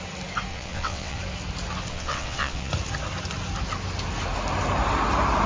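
Street dogs play-wrestling, giving a few short faint whines over a steady low rumble.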